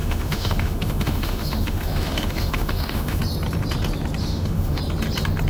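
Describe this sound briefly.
Typing on a computer keyboard in irregular runs of quick key clicks with short pauses, over birds chirping again and again and a steady low hum.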